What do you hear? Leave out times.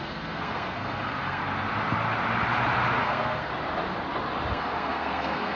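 Diesel engines of single-deck buses running and driving past close by, with surrounding road traffic, in several short recordings joined by abrupt cuts.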